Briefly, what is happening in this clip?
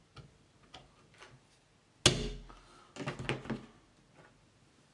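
A flat-edged punch tapped against a one-way anti-tamper screw on a Crosman 2250 air rifle to loosen it.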